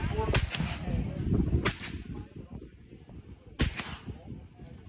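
Three single shots from an AR-15 fitted with a Law Tactical ARIC internal bolt carrier, fired with its stock folded. Each shot is a sharp crack with a short ringing tail, spaced about one and a half to two seconds apart.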